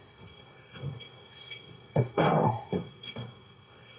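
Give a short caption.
Spoon and cutlery clinking and scraping on ceramic plates and bowls during a meal: scattered light clinks.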